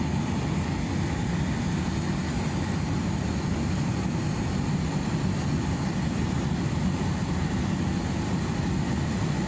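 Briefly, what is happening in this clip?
Steady, unbroken drone of engines running on an airport apron beside a wide-body airliner, with a thin high whine held over it.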